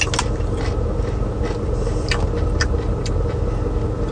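Caramel popcorn being chewed: scattered soft crunches and clicks over a steady low hum in a car cabin.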